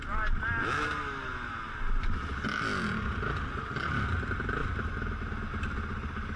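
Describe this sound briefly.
Several motocross bike engines running on a start line.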